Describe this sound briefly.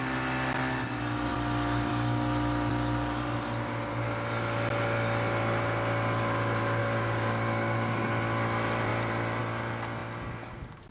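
Yamaha outboard motor driving a small boat across open water, with wind and water rushing.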